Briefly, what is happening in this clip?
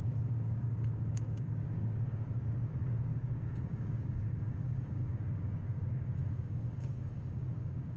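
Steady low rumble of a car driving along a road, engine and tyre noise heard from inside the cabin, with a few faint light ticks.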